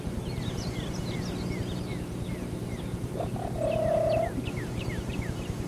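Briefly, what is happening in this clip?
Wild turkey gobblers gobbling repeatedly, each gobble a quick rattle of falling notes, over a steady low hum.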